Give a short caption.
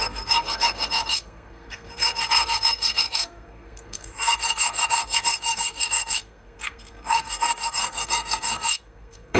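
A small round file stroking quickly back and forth in the serration notches of a stainless steel knife blade, in three or four runs with short pauses, the blade giving a steady ringing tone under the strokes.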